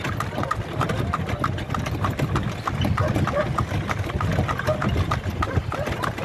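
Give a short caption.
A horse's hooves clip-clop steadily on a paved city street as it pulls a tonga, a horse-drawn cart. Traffic and voices sound in the background.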